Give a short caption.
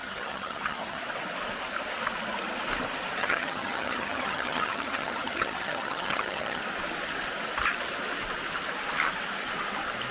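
Shallow mountain stream running over rocks, a steady wash of water that grows gradually louder, with occasional short clicks.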